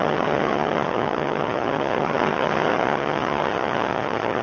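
Steady rushing noise of wind and sea waves at sea.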